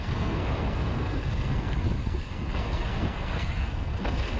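Wind rushing over the microphone of a camera on a mountain bike riding fast down a dirt trail, with the tyres rolling over dirt underneath. A steady low rumble with no engine.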